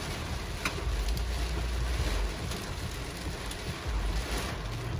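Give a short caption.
Hail and heavy rain pelting a car's roof and windshield, heard from inside the car as a dense, loud hiss with scattered sharp ticks.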